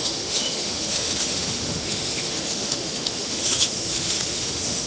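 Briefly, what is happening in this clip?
Natural outdoor ambience: a steady hiss with a faint high insect drone and scattered short clicks and chirps.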